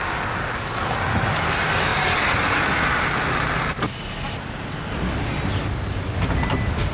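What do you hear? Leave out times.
Street traffic.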